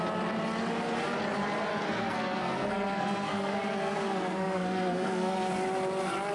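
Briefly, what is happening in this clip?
Several Pony Stock race cars' four-cylinder engines running together on a dirt oval, their pitch rising and falling over and over as they accelerate down the straights and lift for the turns.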